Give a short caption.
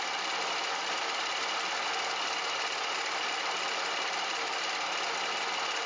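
Bridgeport milling machine running and cutting, steady machining noise with a constant motor hum, as the welded-up jaws of a Lovejoy coupler are milled back to shape.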